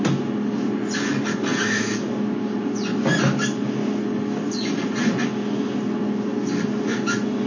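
A sewer inspection camera's push cable being pulled back through the drain pipe, giving off irregular squeaks and scrapes every second or two over a steady electrical hum from the equipment.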